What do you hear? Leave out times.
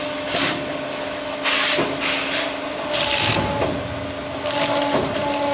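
Motor stator recycling machine running with a steady hum.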